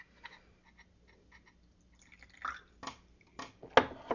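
Tea dribbling and dripping from a small red clay teapot, followed by a few sharp ceramic clinks as the clay pot and its lid are set down on the tea tray. The loudest clink comes a little after three and a half seconds in.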